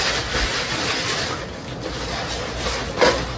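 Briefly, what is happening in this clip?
Tissue paper rustling and crinkling as a gift is unwrapped by hand.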